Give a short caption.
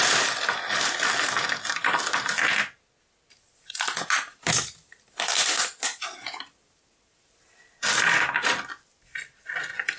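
Small crunchy cereal pieces pouring out of a foil pouch onto paper.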